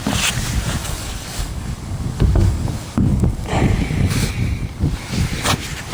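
Low rumble of wind and handling on the microphone, with a few light knocks as the air compressor's removed cast-iron cylinder head is turned over in the hands.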